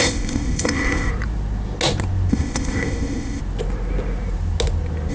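Lexan scissors snipping small ridges off a plastic model panel: two sharp snips about two seconds apart, with a few fainter clicks of the blades.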